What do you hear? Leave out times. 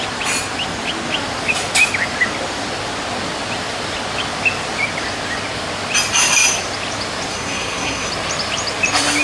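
Outdoor bush ambience.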